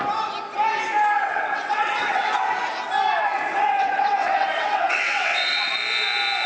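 Gym scoreboard buzzer sounding one long steady blast of about two and a half seconds, starting about five seconds in, marking the end of a wrestling period. Before it, spectators and coaches are shouting.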